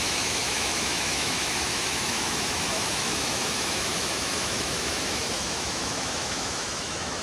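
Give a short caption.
Steady rushing roar of Victoria Falls, water plunging into the gorge.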